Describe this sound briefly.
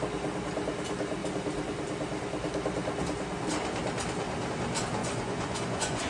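Old udon noodle-making machine running steadily, its mechanism rattling in a fast, even rhythm under a steady hum, with a few sharp clicks now and then.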